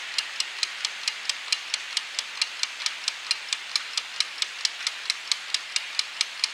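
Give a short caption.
Mechanical wind-up kitchen timer ticking as its clockwork escapement runs down the set time: a faint, rapid, perfectly even run of sharp ticks.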